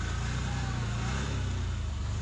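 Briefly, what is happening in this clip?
CFMOTO ZForce 950 side-by-side's engine running steadily as it drives along a rough trail, with small rises and falls in throttle.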